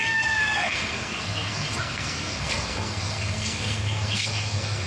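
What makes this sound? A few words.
rooster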